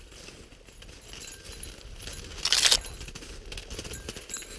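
Footsteps crunching in snow and spruce branches brushing and scraping against clothing while pushing through dense brush, with one louder rush of branches about three seconds in.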